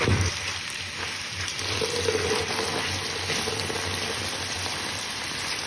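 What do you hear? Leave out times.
Tap water running into a sink while gloved hands squeeze and rinse a soapy sponge: wet squishes and the crackle of suds over the steady stream.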